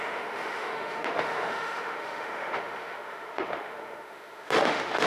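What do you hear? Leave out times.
Aerial firework shells bursting: a string of sharp bangs, each trailing off in an echo.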